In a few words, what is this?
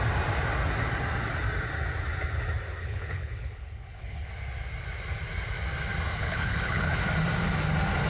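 train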